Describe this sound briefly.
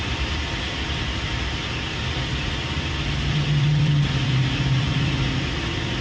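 Steady low rumble and hiss of background noise.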